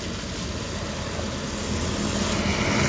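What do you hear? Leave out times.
Scania coach bus approaching on a wet road, its engine and tyre hiss growing steadily louder as it comes up close.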